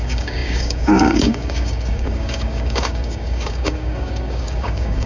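Hands handling and opening the plastic packaging of a scrapbook paper set: faint rustles and small clicks, with one louder short rustle ending in a sharp click about a second in.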